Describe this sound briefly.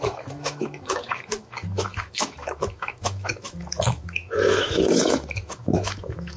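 Close-up eating sounds: chewing and wet lip smacking, with several louder slurps of spicy kimchi stew broth from a spoon.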